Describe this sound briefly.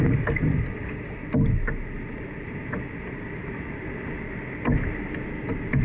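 Kayak on the water: paddle splashes and water lapping.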